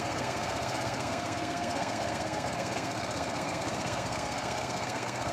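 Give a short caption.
Small farm tractor's engine running steadily under load while driving a tractor-mounted straw pick-up baler, a loud continuous mechanical chugging.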